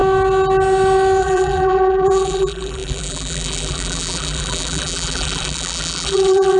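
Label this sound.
train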